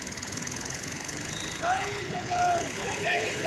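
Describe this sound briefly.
Loud, high-pitched raised voices shouting in bursts over steady street traffic noise.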